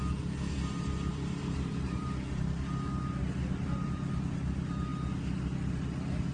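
Heavy diesel engine of a concrete mixer truck running steadily under load while concrete is chuted into forms, with a vehicle backup alarm beeping about once a second that stops about five seconds in.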